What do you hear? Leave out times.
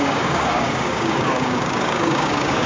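Diesel engines of blue Ford tractors running as they drive slowly past close by, one after another, with people's voices in the background.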